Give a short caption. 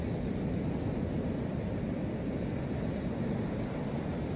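Steady rushing noise of wind and lapping waves on choppy open water.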